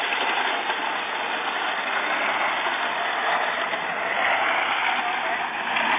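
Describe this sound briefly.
A car drifting around at close range.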